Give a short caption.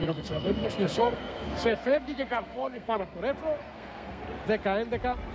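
Broadcast sound of a basketball game: sneakers squeaking in short chirps on the hardwood court and the ball bouncing, under a commentator's voice.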